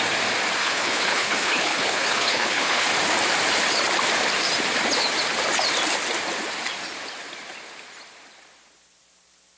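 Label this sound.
running water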